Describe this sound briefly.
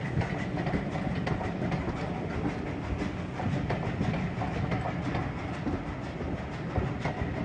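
Passenger coaches of a steam-hauled train rolling past close by, their wheels clicking rapidly over the rail joints.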